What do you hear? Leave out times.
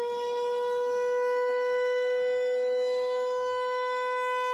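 Federal Signal 508 rotating electromechanical tornado siren sounding its steady alert signal.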